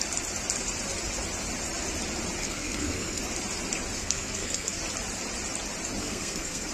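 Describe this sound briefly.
Heavy rain falling on garden leaves, puddled paving stones and a water-filled plant pot: a steady hiss with many small drop splashes.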